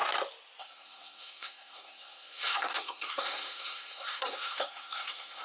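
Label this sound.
bamboo strips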